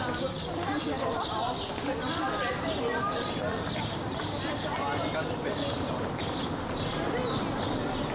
paris, ecole rue tardieu
enregisté lor du tournage pigalle la nuit
France métropolitaine, European Union